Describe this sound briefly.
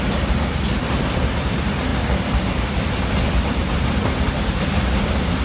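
Container freight train rolling past at speed, its wagons rumbling and clattering steadily over the rail joints.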